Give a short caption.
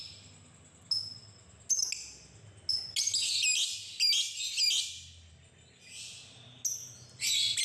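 A lovebird calling in shrill, rapid chattering bursts with short pauses between them.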